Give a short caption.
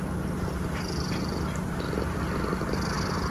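Domestic cat purring steadily, a low rumble that swells and eases in a slow, even rhythm with each breath.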